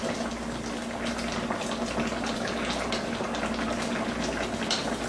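Tomato sauce with fish simmering in a wok: a steady bubbling hiss with many small pops, over a steady low hum.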